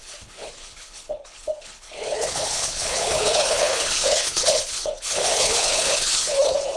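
Toy RC stunt car's electric motors whining and its gears rattling as it drives, the whine wavering in pitch as it speeds up and turns. About two seconds in it gets louder, with a broad rattling hiss.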